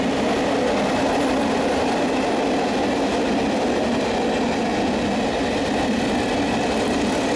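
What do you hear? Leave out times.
Long freight train of covered hopper wagons rolling past close by: a steady, loud wheel-on-rail rumble with faint wavering high-pitched wheel tones.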